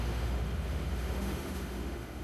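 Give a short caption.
Hammer blows on a truck wheel rim while the lock ring is knocked off by hand.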